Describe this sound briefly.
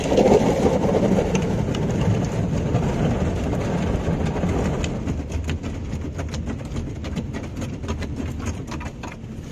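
Ryko SoftGloss XS 2 in-bay automatic car wash working over the vehicle, heard from inside the cabin.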